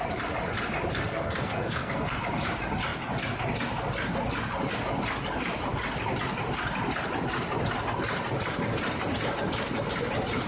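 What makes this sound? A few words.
weaving loom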